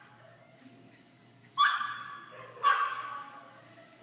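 A dog barks three times, high sharp barks about a second apart, each trailing off in the hall's echo.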